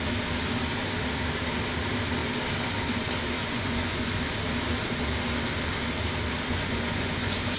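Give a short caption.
Oil sizzling steadily in a metal wok as a flour pitha deep-fries.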